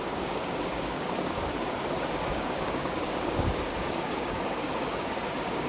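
Steady hiss of background room noise with no speech, and one soft low thump a little before three and a half seconds in.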